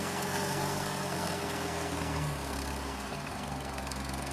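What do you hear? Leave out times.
UAZ-469 off-roader's engine labouring through deep mud.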